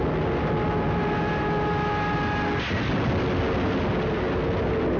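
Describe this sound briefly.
Loud, steady aircraft engine drone over a dense rumble.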